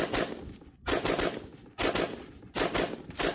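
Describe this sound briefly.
Lead Star Arms Grunt AR-15 pistol with a 10.5-inch barrel, firing 5.56 rounds in rapid semi-automatic fire.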